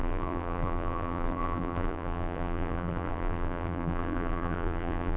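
Motorcycle riding along a road: wind buffeting the rider's microphone over a steady engine hum.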